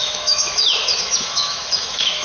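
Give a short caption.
Small songbirds chirping and calling on and off.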